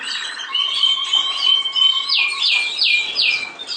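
Birds chirping: a quick run of four high, falling chirps a little past halfway, over thinner twittering and a faint steady whistle.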